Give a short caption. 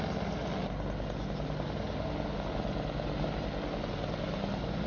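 Three AH-64 Apache attack helicopters flying low and coming in to land: a loud, steady rotor beat mixed with turbine engine noise, with no let-up.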